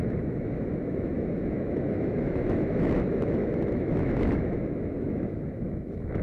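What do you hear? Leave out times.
Wind rushing over the onboard camera's microphone on an RC glider in flight: a loud, steady roar of airflow with a few short, sharper buffets.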